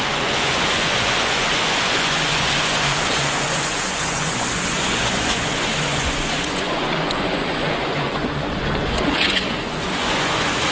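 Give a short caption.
Off-road 4x4s driving through deep mud and water-filled ruts: engines running under load beneath a steady rush of splashing water and churned mud.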